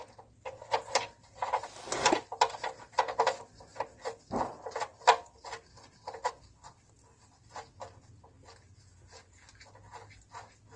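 Scattered light clicks, taps and rattles of a hand and tools working at the oil pan to close the drain after the old oil has finished draining. They are busier in the first half and grow sparse and faint later.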